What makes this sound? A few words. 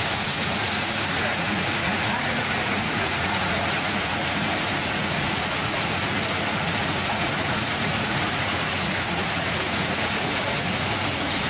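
pond water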